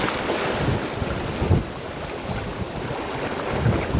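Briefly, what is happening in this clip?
Surf washing and breaking over jetty rocks, a steady rushing noise, with wind buffeting the microphone in irregular low gusts.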